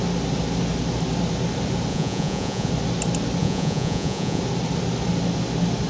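Steady fan-like hum and hiss of room ventilation or machinery, with a few faint clicks.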